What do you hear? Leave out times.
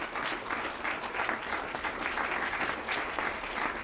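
Audience applauding steadily with dense, even clapping.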